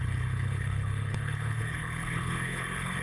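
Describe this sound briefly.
Motorcycle engine running at speed, heard on board the bike, its pitch drifting slowly up and down through the corners.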